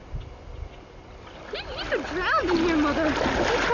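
Water splashing as a child wades quickly through knee-deep river water, loudest near the end, with children's voices calling and shouting over it.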